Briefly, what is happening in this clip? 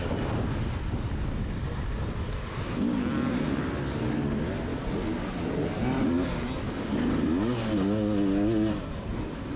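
Enduro dirt bike engine heard up close from the rider's onboard camera, revving up and down over and over with the throttle.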